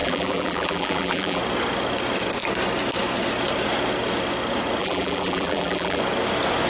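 Scattered small metallic clicks and clinks as a coiled steel washing-machine clutch spring, its metal sleeves and a pair of pliers are handled and set down on a table. The sharpest click comes about three seconds in.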